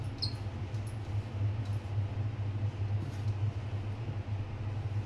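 A steady low hum, with faint soft rustling and scattered light clicks as a hand mixes dry flour and sugar in a steel bowl.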